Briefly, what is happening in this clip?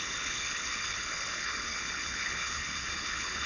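A steady, even hiss that does not change, with a faint low hum beneath it.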